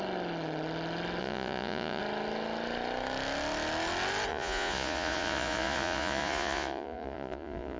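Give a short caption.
Dodge Charger Hellcat's supercharged 6.2-litre Hemi V8 through a Corsa Xtreme exhaust, heard right at the tailpipe.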